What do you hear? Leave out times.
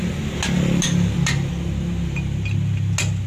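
Hammer striking a steel punch held against the axle nut of a truck wheel hub, sharp metal-on-metal blows.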